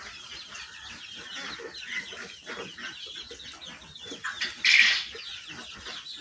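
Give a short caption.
Domestic poultry calling.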